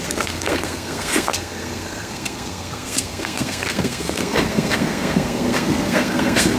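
Light, irregular clicks and taps from small puppies moving about, their paws and claws pattering.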